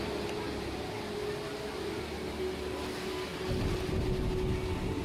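A vehicle running steadily with a humming tone. About four seconds in it grows louder and rougher with a low rumble.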